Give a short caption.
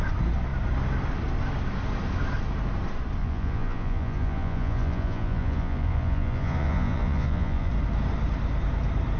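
Heavy truck's diesel engine running at low speed, a steady low drone, as the truck rolls slowly through a parking area.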